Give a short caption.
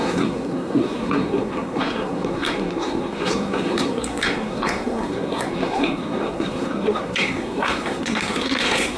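Close-up eating sounds: a person biting into and chewing pieces of H'Mông black chicken, with many small wet clicks and a few louder bites.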